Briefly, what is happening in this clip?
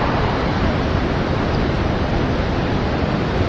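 Steady rushing of river water flowing past, an even noise that stays level throughout.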